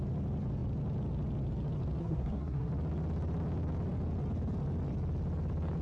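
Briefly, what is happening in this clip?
Motorcycle engine running steadily while riding along, heard loud and close from the bike itself, its low engine tones holding even with no revving or gear changes.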